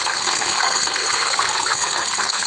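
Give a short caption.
Aquarium air bubbler: a steady stream of bubbles trickling and bubbling through water, unchanging throughout.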